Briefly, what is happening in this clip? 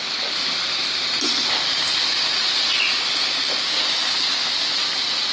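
Dough pastries deep-frying in hot oil in a pan, a steady sizzle.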